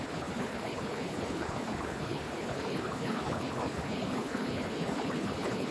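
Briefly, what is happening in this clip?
Heavy rain falling steadily, a dense even hiss.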